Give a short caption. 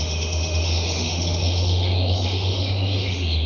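Early-morning chorus of many songbirds calling and singing at once.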